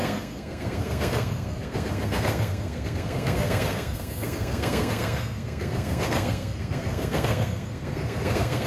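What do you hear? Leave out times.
Double-stack intermodal freight train's container well cars rolling past close by, a steady rumble of wheels on rail with rhythmic clickety-clack as the wheelsets pass over rail joints.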